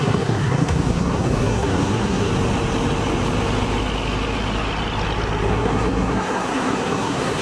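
Heavy diesel truck engine running steadily, with a deep rumble that drops away about six and a half seconds in.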